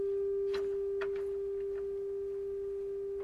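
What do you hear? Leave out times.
A steady single-pitched test tone from the PYE 39HC tube radio's loudspeaker: the signal generator's modulated 455 kHz signal leaking through the IF stages on the AM band, where the 455 kHz trap should be keeping it out.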